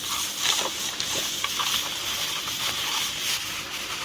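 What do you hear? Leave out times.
Dry straw bedding rustling and crackling.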